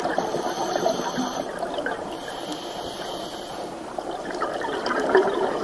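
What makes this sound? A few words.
scuba bubbles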